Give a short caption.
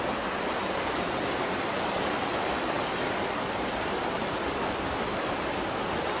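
Tall waterfall of muddy floodwater pouring down a cliff face: a steady, even rush of falling water.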